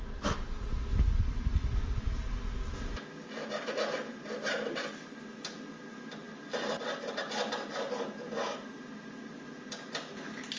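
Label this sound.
drill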